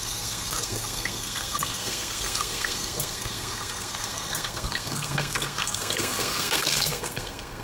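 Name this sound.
water tap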